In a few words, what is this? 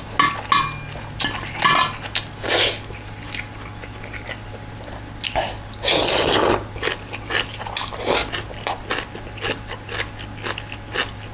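eating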